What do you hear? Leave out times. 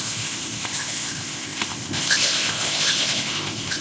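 Asparagus sizzling in hot oil in a carbon steel wok as it is stir-fried with a metal spatula, with light clinks of the spatula against the wok now and then.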